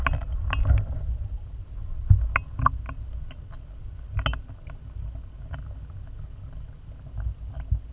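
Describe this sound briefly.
Muffled underwater sound heard through a submerged GoPro's waterproof housing: an uneven low rumble of water moving around the camera that swells and fades, with scattered clicks and knocks.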